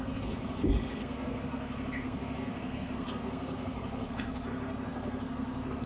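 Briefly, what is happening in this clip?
A vehicle running at a standstill in traffic.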